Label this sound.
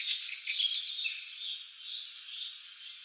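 birds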